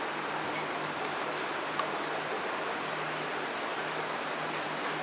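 Steady rushing noise of water circulating through reef aquarium equipment, with a faint low hum that comes and goes.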